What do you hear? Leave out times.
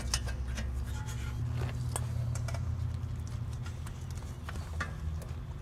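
Scattered light metallic clicks and taps as a new wheel stud is worked against the hub and steering knuckle, trying to slip it into the stud hole from behind, over a steady low hum.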